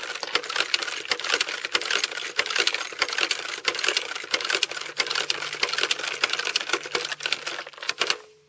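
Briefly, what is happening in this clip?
Breda M37 feed strip loader being worked: a few light clicks.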